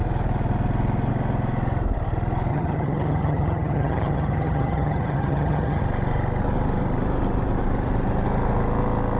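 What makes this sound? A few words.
motorcycle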